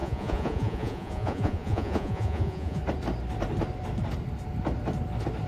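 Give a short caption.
Keio Line commuter train rolling slowly past over pointwork, its wheels clacking over the rail joints and switches in an irregular run of sharp clicks above a steady low rumble.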